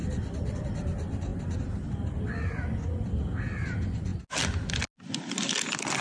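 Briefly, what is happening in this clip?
Plastic mechanical pencils clicking and clattering as they are handled and set down on a wooden tabletop, over a steady low hum.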